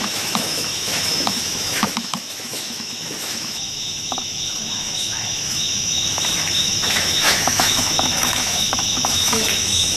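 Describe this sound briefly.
Crickets chirping steadily in a high, even drone.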